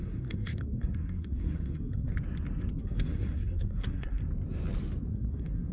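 Irregular small clicks and light rattles as hands work a hook out of a panfish and handle the hook rig, over a steady low rumble.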